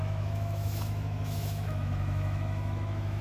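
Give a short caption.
Kubota DC70 combine harvester's diesel engine running at a steady speed, a constant low drone throughout.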